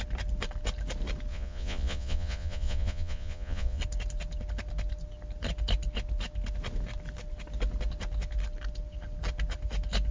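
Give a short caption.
Eating sounds: irregular clicks and smacks of chewing and utensils, over a faint steady hum.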